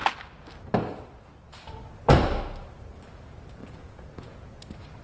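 A sharp slap at the start, a smaller knock about half a second in, then a heavy slam about two seconds in, followed by faint ticks and shuffling, as old rubber car floor mats are dropped and handled.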